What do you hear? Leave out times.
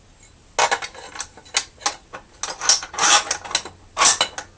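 Sharp metallic clicks and knocks from a chop saw's vise being worked by hand and a metal plate being set in it; the saw motor is not running.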